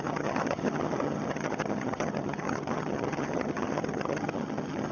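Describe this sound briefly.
Motorcycle at highway speed in heavy rain: a steady rush of wind and engine noise, with rain striking in a dense patter.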